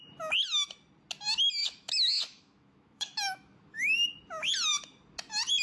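Indian ringneck parrots squawking: about a dozen short, shrill calls with sharply rising and falling pitch, coming in quick clusters with a brief pause about halfway through.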